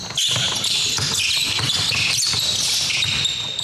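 Basketball game on a hardwood gym floor: a ball dribbled in repeated low thuds, mixed with many short, high-pitched sneaker squeaks, echoing in a large gym.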